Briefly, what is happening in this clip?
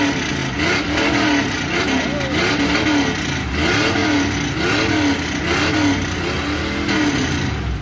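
Engine of a lifted first-generation Ford Bronco revved over and over.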